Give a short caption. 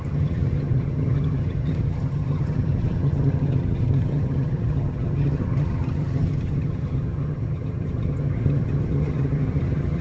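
Steady in-cabin rumble of a car driving along a road: engine and tyre noise heard from inside the car.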